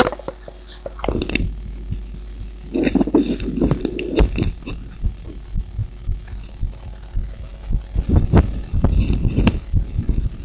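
A woman's heartbeat, beating strongly, with repeated low thumps. Bursts of rubbing noise come in at the start and again about two and a half seconds in.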